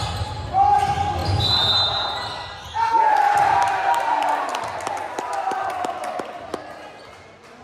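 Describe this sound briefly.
Players' shouts and cheers ringing round a large gym.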